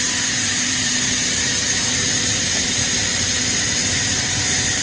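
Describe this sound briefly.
Kaeser ASD 47 oil-injected rotary screw air compressor running loaded at 7.5 bar: a steady rushing machine noise with a constant high whine over it.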